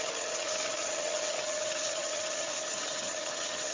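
BTALI BT 1100 electric pressure washer running: a steady motor-pump whine under the loud hiss of a narrow high-pressure water jet blasting into a cement brick and cutting into it.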